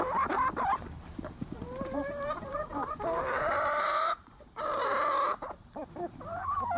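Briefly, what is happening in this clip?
A flock of backyard chickens, hens and a rooster, clucking and squawking in a steady run of short calls as they crowd in to be hand-fed treats.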